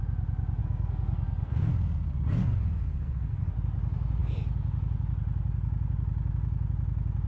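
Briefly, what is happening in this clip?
Honda Shadow Phantom's V-twin engine running under way, heard from the rider's camera along with wind rush.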